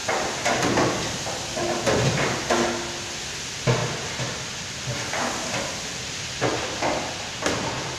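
A long paddle knocking and scraping against the sides of a large steel stockpot as it is stirred, giving irregular clunks about once a second. A steady rush of gas burners and the extractor hood runs underneath.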